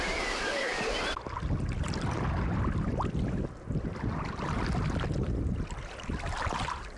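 Small waves lapping and splashing against shoreline rocks, with wind rumbling on the microphone. At the start, birds call briefly before cutting off after about a second and a half.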